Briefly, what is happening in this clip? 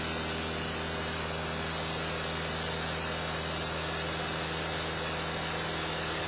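Diamond DA40 light aircraft's piston engine and propeller droning steadily in cruise, heard inside the cabin over a rush of air noise.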